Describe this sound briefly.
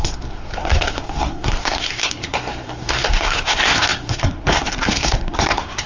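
Plastic shrink-wrap crinkling and tearing as a box of Upper Deck Ice hockey cards is unwrapped and opened, with irregular rustling of wrap, cardboard and packs and a few louder crackles.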